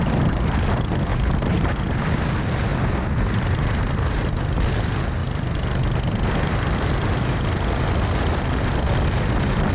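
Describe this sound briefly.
Go-kart engine running steadily at racing speed, heard loud from onboard the kart.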